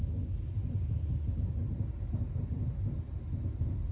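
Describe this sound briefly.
Steady low rumble of a VIA Rail passenger train running along the track, heard from inside the train.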